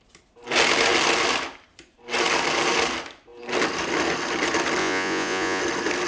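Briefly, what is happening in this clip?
Countertop blender grinding pork rinds into crumbs.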